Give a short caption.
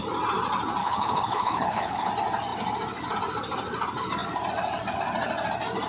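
Tractor diesel engine running under load, driving a front-mounted ATA Prime wheat reaper that is cutting standing wheat.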